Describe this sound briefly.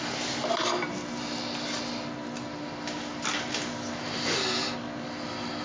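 Small hand carving chisel paring end grain off an elm egg held in the hand.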